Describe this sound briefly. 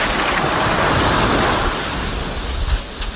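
Ocean waves washing in.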